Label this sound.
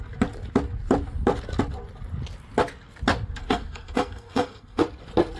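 striking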